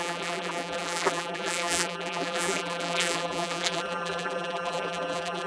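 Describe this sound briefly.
A dog digging in beach sand with its front paws: quick, irregular scratching swishes of sand being flung, over a steady background rush.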